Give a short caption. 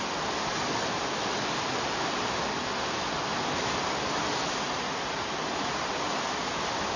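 A swollen, muddy river in flood rushing past: a steady, even rush of fast-moving water.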